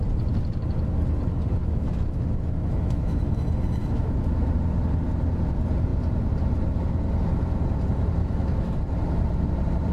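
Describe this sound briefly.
Isuzu Gala III coach (KC-LV782R1) under way, its 12PE1 V12 diesel engine running at a steady pitch.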